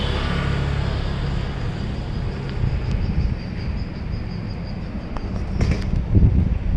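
Street ambience: a steady din of traffic and scooters, with a few sharp knocks about five and a half to six seconds in.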